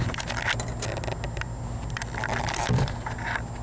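Small metal clicks and scraping of a half-ball lock pick working the pins of a lock cylinder, with a couple of louder knocks, over a steady low hum.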